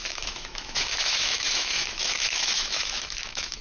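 Strip of small plastic bags of diamond painting drills crinkling as it is handled and straightened in the hands, a continuous crackle with many small clicks.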